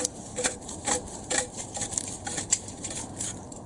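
Light, irregular metallic clicks, about two a second, as a downstream lambda (oxygen) sensor is screwed in by hand to its threaded boss on a steel exhaust downpipe.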